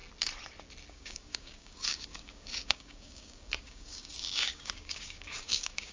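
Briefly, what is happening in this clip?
Fingers picking at and tearing a small foil sticker packet that resists opening, heard as faint crinkling and tearing in short bursts with scattered small clicks.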